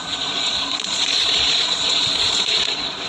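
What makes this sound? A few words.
rustling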